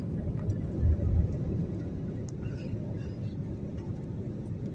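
Jet airliner cabin noise during the climb just after takeoff: a steady low rumble of the engines and airflow, heard from inside the cabin.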